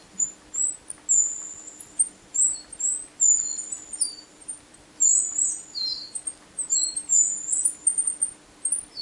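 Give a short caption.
Small forest birds calling: many short, very high, thin calls repeated throughout.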